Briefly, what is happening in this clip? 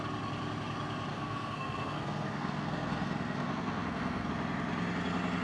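Scania 164 480's V8 diesel engine heard from inside the cab, pulling under load with its pitch climbing through the gears.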